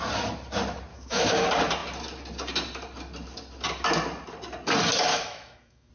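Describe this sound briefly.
Old glued-in window run channel being pulled out of a 1953 Ford F-100 door's window frame: dry scraping and rubbing as the strip drags free.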